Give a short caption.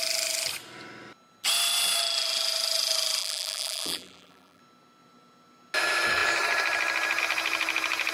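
An air-powered rivet tool setting rivets in an aluminum pickup roof panel.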